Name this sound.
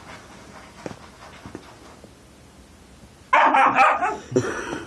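dog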